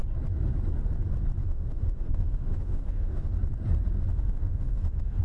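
Loud, steady low rumble of a moving vehicle, road and engine noise with no distinct events.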